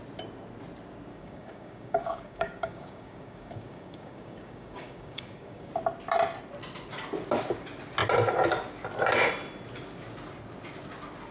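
Scattered snips, clicks and metallic clinks as a roast duck carcass is cut into pieces with kitchen scissors and a fork on a wooden board, and the pieces are packed into the brass cylinder of a duck press. The loudest clatter comes about eight to nine seconds in.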